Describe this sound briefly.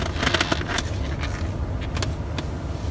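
Steady low hum inside the cabin of a Tesla that is being supercharged.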